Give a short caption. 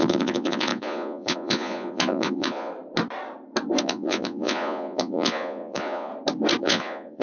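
Small magnetic balls clicking together as they are snapped into a flat panel by hand.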